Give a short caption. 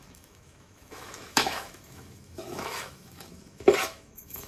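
Steel spatula stirring and scraping melted jaggery and ghee in an aluminium kadhai, with irregular clinks against the pan.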